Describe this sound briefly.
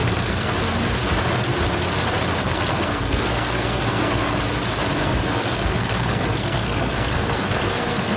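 Heavy rain pelting a moving car's windshield and body in a tropical downpour, a steady dense hiss with a low hum underneath.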